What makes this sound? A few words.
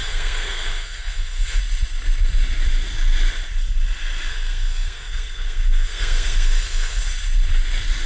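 wind and snow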